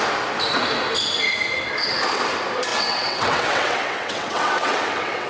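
Squash rally: the ball smacking off rackets and walls about once a second, with brief high-pitched shoe squeaks on the wooden court floor between the hits.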